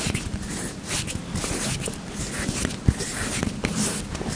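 Bare hands rubbing and fingers sliding against each other close to the microphone: a string of soft, dry swishes of skin on skin, several strokes in a few seconds.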